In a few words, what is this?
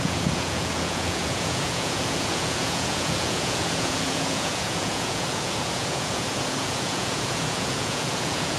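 ambient noise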